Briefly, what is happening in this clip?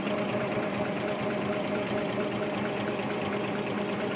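Automatic napkin paper folding machine running steadily: a fast, even mechanical clatter over a constant hum.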